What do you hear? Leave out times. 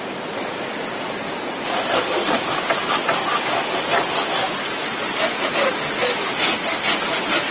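Steady rush of flowing water.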